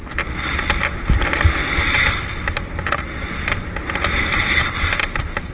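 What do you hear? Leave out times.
Skis hissing through deep powder snow, swelling and fading with each turn.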